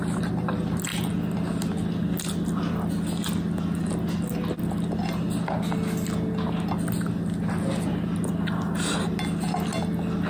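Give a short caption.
Close eating sounds: chewing and crunching, with scattered short clicks of fingers picking food from a plate, over a steady low hum.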